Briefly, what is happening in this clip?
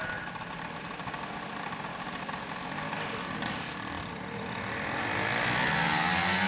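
Two-stroke racing scooter engine running steadily at low revs.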